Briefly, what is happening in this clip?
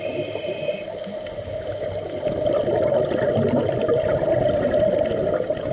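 Scuba diver breathing through a regulator underwater.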